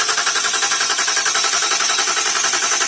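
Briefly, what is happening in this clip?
Range Rover Sport engine started on a bypassed low-pressure fuel supply and running.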